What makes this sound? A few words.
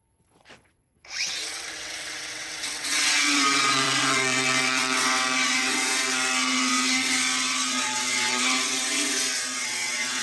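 angle grinder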